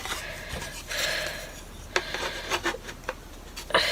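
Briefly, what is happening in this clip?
Cardboard and paper packaging being handled: several short rubbing and sliding rustles with a few light clicks.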